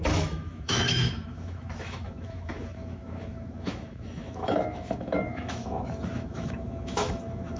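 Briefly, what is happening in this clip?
Kitchen handling sounds on a tiled counter.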